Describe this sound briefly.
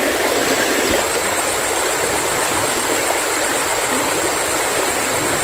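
Steady rushing of flowing water, like a stream, under a constant thin high-pitched whine.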